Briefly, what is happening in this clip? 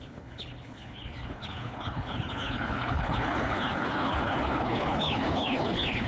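Flock of purple martins calling overhead.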